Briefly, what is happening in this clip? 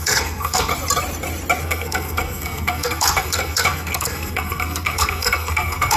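Wire balloon whisk beating mayonnaise by hand in a stainless steel pot, an irregular run of clicks and taps as the wires strike the metal sides.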